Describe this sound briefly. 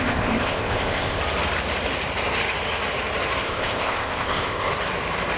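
LNER A4 Pacific steam locomotive 'Union of South Africa' running past close by with its passenger coaches, wheels on rail and train noise loud.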